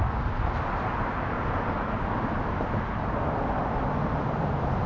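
Steady traffic noise from cars on a multi-lane road alongside, an even rush with no single vehicle or event standing out.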